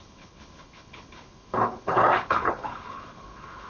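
Coffee machine parts being handled: a short burst of knocks and scrapes about halfway through, then a single click near the end, over faint regular ticking.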